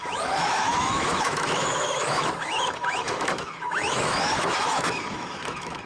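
RC car's motor whining and rising in pitch several times as the car speeds up, over the rushing noise of its wheels on concrete; it fades near the end.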